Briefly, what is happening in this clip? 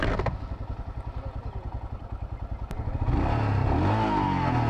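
Royal Enfield Himalayan's single-cylinder engine running at low speed with a steady, even beat as the bike rolls slowly.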